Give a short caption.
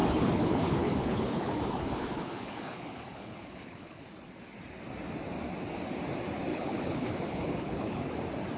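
Ocean surf washing up a pebble beach.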